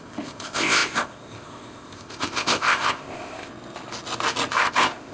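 Kitchen knife cutting green pepper on a cutting board: three short runs of quick taps, about a half, two and a half and four and a half seconds in.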